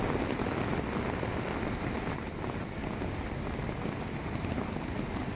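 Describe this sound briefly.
Heavy rain falling together with the rush of whitewater rapids, a steady, even hiss.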